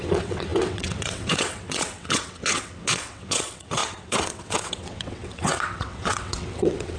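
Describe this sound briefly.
Crisp sweet potato chips being bitten and chewed close to the microphone.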